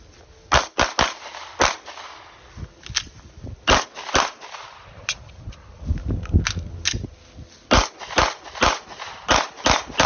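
Handgun fired in two strings of six shots, with a pause of about three seconds between them for the reload.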